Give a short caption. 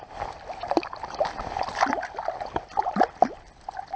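A small hooked brook trout thrashing at the water's surface as it is landed.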